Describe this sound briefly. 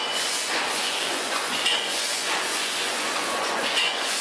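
VFS5000FS vertical form-fill-seal packaging machine running.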